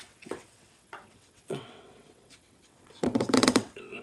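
Nylon webbing strap being handled and pulled through a buckle: a few soft rustles, then about three seconds in a loud rasping run of rapid clicks lasting about half a second as the strap is drawn tight, and another short one near the end.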